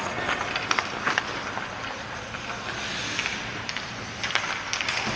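Ice hockey skates scraping and gliding on the rink ice, with repeated sharp clacks of sticks and pucks.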